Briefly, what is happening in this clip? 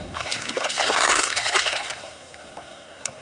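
Water splashing as a tararira (wolf fish) strikes a surface lure.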